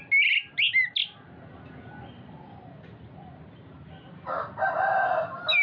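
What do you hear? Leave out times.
Orange-headed thrush singing three short bursts of rapid, high twittering and whistled notes.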